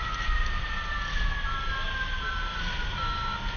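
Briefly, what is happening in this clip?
An emergency-vehicle siren sounding, its pitch falling slowly and steadily throughout, over a low street rumble.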